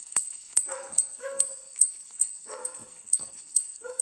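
Silicone spatula stirring thick, bubbling ghee Mysore pak batter in a nonstick pan as it cooks down toward the curling stage. A steady run of sharp clicks and pops comes about two or three a second. Four short, squeaky pitched whines sound among them.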